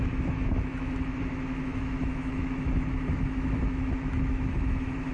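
Steady drone of running machinery with a constant low hum, unbroken throughout.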